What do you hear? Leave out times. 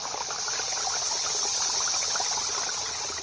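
Running water of a small stream, a steady babbling rush with fine splashes.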